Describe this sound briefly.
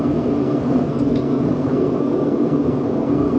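Forced-air propane burner of a homemade casting furnace firing steadily, its salvaged microwave-oven blower giving a constant steady hum and the flame a steady rush. A few faint clinks sound over it.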